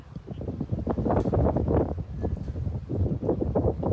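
Wind buffeting a phone's microphone in an irregular, gusting rumble, mixed with handling noise as the phone moves against a padded jacket.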